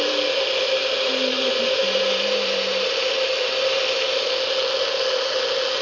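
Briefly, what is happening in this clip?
Bullet-style personal blender running steadily at full speed, puréeing a mixture in its cup.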